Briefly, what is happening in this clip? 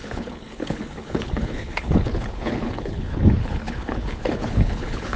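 Mountain bike rolling fast over a rocky trail: a steady low rumble of wind on the microphone and tyres on rock, broken by frequent knocks and rattles as the bike hits stones.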